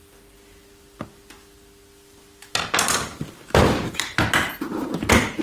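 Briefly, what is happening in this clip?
Unpacking a plastic tool carrying case on a wooden workbench: the hard case knocked and set down with a few sharp thunks, between spells of paper and plastic rustling and crinkling.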